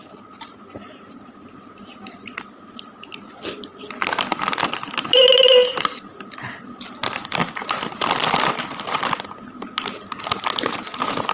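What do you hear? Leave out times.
Crisp potato chips crunched between the teeth in several bouts of chewing.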